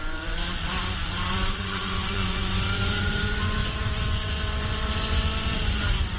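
Racing kart's two-stroke engine heard from onboard, its pitch climbing steadily under full throttle for about six seconds, then falling away as the driver lifts off, and picking up again near the end. Wind rumble on the microphone throughout.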